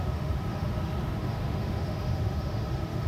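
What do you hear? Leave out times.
Helicopter in flight heard from on board: a steady, loud rumble of the rotor and engine, with several steady whining tones above it.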